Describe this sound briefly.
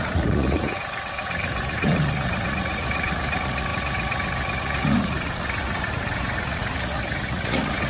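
Kubota L2500 compact tractor's diesel engine running steadily as the tractor drives and works its loader.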